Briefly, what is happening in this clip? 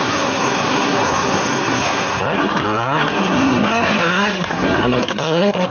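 Turbine helicopter running on the ground with its rotor turning: a steady whine and rotor noise.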